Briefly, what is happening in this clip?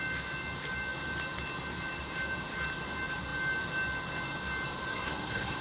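A stopped train's diesel locomotive idling: an even, pulsing low rumble with several constant high-pitched tones over it.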